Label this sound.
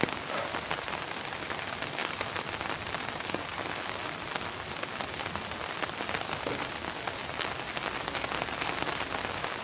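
rain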